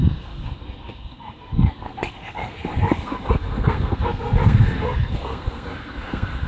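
Bullmastiff panting in short, quick breaths close by, with a few low thuds.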